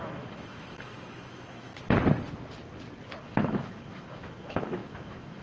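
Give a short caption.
Fireworks display.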